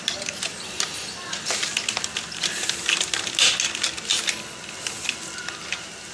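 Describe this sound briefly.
Scattered sharp clicks and taps of small plastic parts being handled and pressed into a cassette recorder's chassis, with light rustling between them.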